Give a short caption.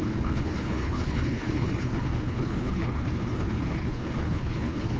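Case IH 2388 combine running steadily under load as its corn head feeds standing corn, heard from inside the cab: a constant drone of engine and harvesting machinery.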